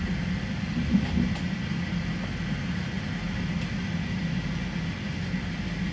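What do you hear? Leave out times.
Running noise heard inside an NS Koploper (ICM) electric intercity train as it slows into a station: a steady low hum with wheel-on-rail rumble.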